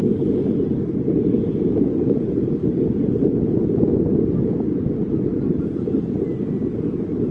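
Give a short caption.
Wind buffeting the microphone with a steady rumble throughout.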